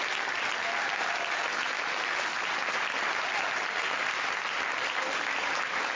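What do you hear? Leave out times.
An audience applauding steadily.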